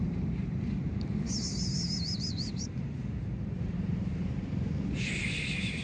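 Steady low street traffic rumble, with a brief high wavering squeak about one and a half seconds in and a short hissing burst near the end.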